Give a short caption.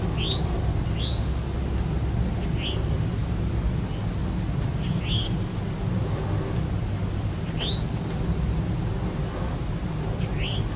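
Steady high-pitched drone of an insect chorus.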